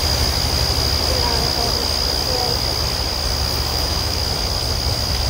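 Insects, crickets, chirring in one steady high-pitched drone that does not let up, over a low rumble.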